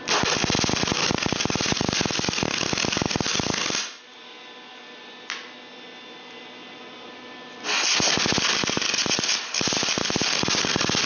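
Wire-feed (MIG) welder arc crackling in three bursts as a hole in a steel bar is filled with weld: a run of about four seconds, then after a pause two shorter runs back to back near the end.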